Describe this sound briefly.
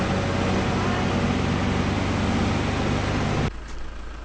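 Truck motorhome's engine running steadily.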